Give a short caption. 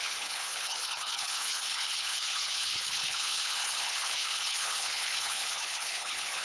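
Small model train running along garden railway track.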